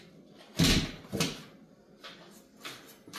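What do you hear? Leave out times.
Sleeping husky's paws kicking against wooden kitchen cabinet doors in its sleep: a series of irregular knocks and thumps.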